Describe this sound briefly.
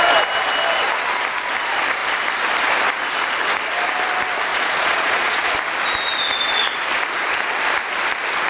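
Large audience applauding steadily.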